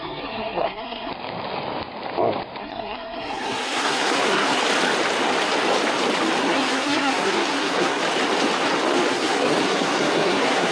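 A few short grunts from reindeer in a corral over a low background. About three and a half seconds in, this gives way to a steady rush and splash of water as a herd of reindeer swims across open water.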